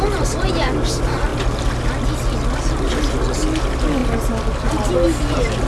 Venise, Italie - Vaporetto from Murano
On the Vaporetto between Murano and Venice, Zoom H6